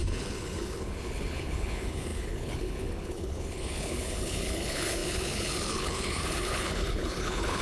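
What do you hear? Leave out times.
Kyosho Blizzard radio-controlled snowcat driving over snow: its electric motor and gears whine, gliding up and down in pitch as it speeds up and slows.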